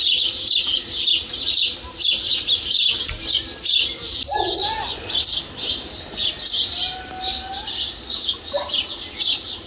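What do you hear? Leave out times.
Birds chirping rapidly and without pause, a dense high-pitched chatter.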